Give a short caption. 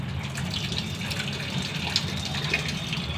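Coolant running and splashing steadily out of an opened coolant pipe on a Tata Ace Gold BS6's cooling system as trapped air is bled out.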